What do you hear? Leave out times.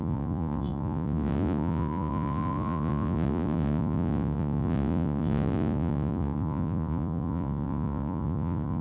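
A large group of motorcycle engines idling close by, a steady dense low running sound, with a few brief throttle blips.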